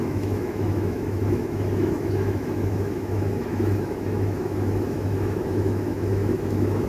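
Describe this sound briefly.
Steady low mechanical hum and rumble.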